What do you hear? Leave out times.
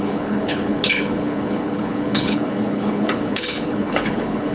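Kitchen clatter: a stone pestle knocking in a stone mortar and dishes and utensils clinking as they are handled.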